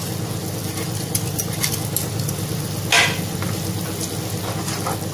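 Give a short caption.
Perforated steel ladle stirring rice into boiling liquid in an aluminium pressure cooker.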